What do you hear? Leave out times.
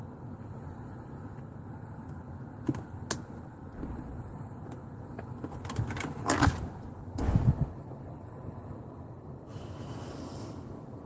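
Scattered clicks and light knocks from handling a phone and a 3.5 mm audio jack plug.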